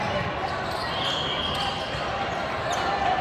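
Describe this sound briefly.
Basketball game ambience in a large gym: many overlapping voices echoing through the hall, with a basketball bouncing on the hardwood court.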